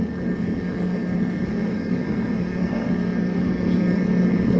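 A steady low hum over a faint hiss, with no distinct event standing out.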